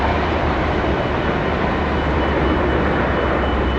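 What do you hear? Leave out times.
Coal train running: a steady low diesel drone under a constant rumbling rush, with no horn or sudden sounds.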